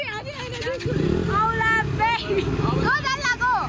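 Low engine rumble of vehicles in street traffic, stronger from about a second in, under voices calling out.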